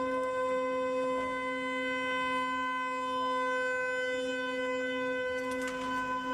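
A car horn sounding one loud, unbroken note at a steady pitch.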